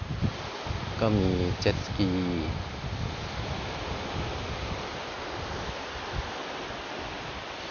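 Steady rush of sea breeze and gentle surf on a sandy beach, the wind buffeting the microphone.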